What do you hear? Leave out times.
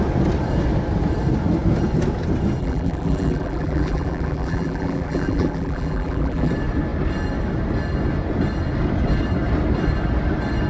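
A 1946 ALCO S1 switcher and a 1955 ALCO FPA-4 diesel locomotive running and rolling slowly along the track: a deep, steady diesel engine rumble with the sound of wheels on rail.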